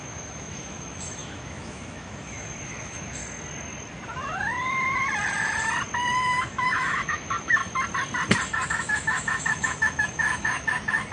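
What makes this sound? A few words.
rooster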